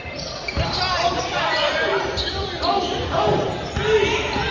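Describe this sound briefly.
Basketball being dribbled on a hardwood gym floor during a game, with the constant chatter and shouts of spectators and players echoing in a large hall.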